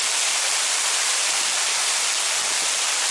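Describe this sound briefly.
Heavy rain shower pouring down on the road and harbour, a loud, steady hiss of rainfall.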